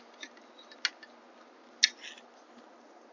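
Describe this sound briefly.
Scattered small clicks and ticks of gloved hands and a small tool working tiny screws into a plastic motor cover.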